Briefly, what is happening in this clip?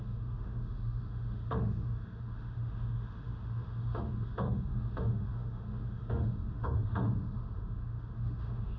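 Steady low rumble of city traffic under irregular sharp taps of rainwater dripping onto a hard surface.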